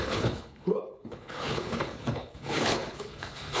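Box cutter slicing through packing tape on a cardboard box in several scratchy strokes, with the tape tearing as the flaps are cut open.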